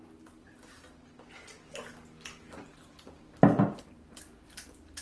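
Close-miked eating sounds: soft chewing, wet mouth noises and small clicks while seafood is eaten, with one louder, short thump about three and a half seconds in.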